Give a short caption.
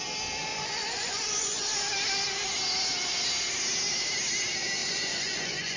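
Radio-controlled racing hydroplanes running flat out: a loud, high-pitched engine whine whose pitch wavers up and down as the boats circle the course.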